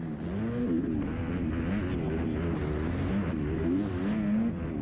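Onboard sound of a Kawasaki motocross bike's four-stroke single-cylinder engine racing over a rutted track, its pitch rising and falling again and again as the rider works the throttle and gears.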